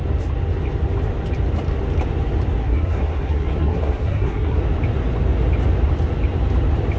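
Steady engine and road rumble heard inside a moving truck's cab at highway speed, with faint, regular small ticks over it.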